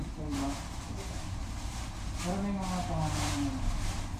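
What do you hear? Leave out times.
Indistinct, low-level talk between two people at a service counter over a steady low room hum.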